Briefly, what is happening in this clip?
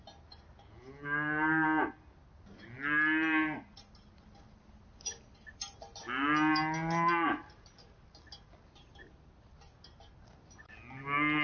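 A cow mooing repeatedly: about eight short calls with pauses between them, some coming in pairs.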